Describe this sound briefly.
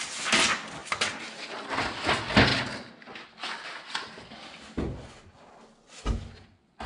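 Handling noise from the plastic-and-chrome mounting block of a Grohe Euphoria SmartControl shower system: small clicks and rattles as its fittings are worked back into place.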